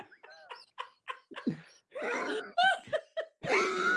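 People laughing in short repeated bursts, getting louder and overlapping from about two seconds in.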